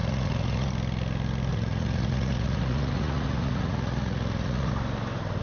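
Argo 6x6 amphibious vehicle's engine running steadily as the tracked machine swims across a fast-flowing stream, its pitch dropping slightly about two-thirds of the way through. The tracks push it poorly in the current.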